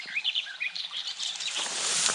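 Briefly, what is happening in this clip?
Small songbirds chirping, a quick run of short high calls.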